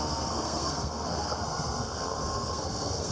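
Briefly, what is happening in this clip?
A Jeep driving on a gravel dirt road.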